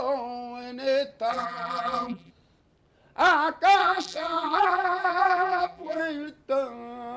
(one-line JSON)
{"title": "Henson Park Hotel", "date": "2010-09-21 18:58:00", "description": "A capella Flamenco", "latitude": "-33.91", "longitude": "151.16", "altitude": "20", "timezone": "Australia/Sydney"}